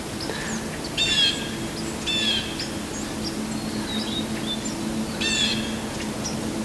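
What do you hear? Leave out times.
A bird calling in bare woods.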